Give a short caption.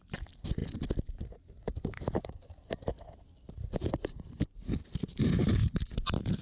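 A raccoon handling and dragging a GoPro camera, heard right on the camera's own housing.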